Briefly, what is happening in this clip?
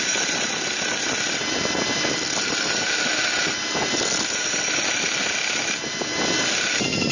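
Belt sander running, with cast brass handle pieces pressed against the belt so the grinding grows harsher in several short passes.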